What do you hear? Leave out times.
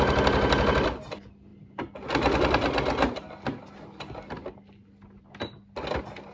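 Electric domestic sewing machine stitching through the layered cotton and elastic of a face mask.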